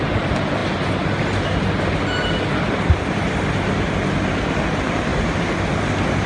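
Steady noise of a subway station concourse: ceiling ventilation fans and a low rumbling hum, with a single brief thump about two and a half seconds in.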